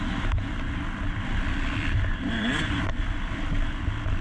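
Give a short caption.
Motocross bike engine heard onboard, revving up in pitch and dropping back again and again, with a few sharp knocks.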